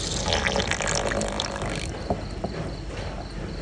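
Water fizzing and churning as a submerged LED headlight bulb's brushless cooling fan spins in a bowl of water, stirring up bubbles. It dies down after about two seconds.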